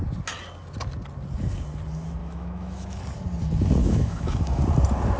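A passing vehicle's rumble and hum growing steadily louder, with a few light knocks and scuffs in the first second.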